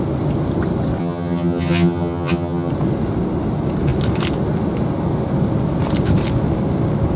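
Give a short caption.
A cat eating dry kibble from a plastic bowl, with sharp, irregular crunches as it chews. A steady low rumble runs underneath.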